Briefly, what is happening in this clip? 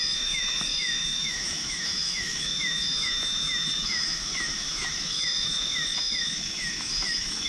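Night chorus of insects such as crickets: a steady high-pitched trill.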